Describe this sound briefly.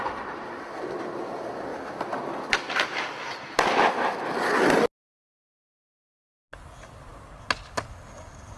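Skateboard wheels rolling on smooth concrete, with sharp clacks of the board popping and landing.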